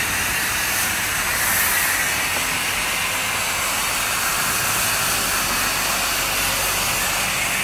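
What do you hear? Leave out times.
Pump-fed hose spray nozzle hissing steadily as it sprays a fine mist of fertiliser solution, its pitch wavering slightly as the spray moves.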